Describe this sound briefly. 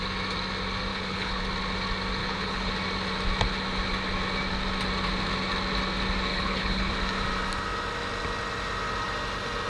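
John Deere tractor's diesel engine running under load while driving a PTO-powered rotary V-ditcher, whose cutter wheel throws soil as it digs. A steady mechanical drone.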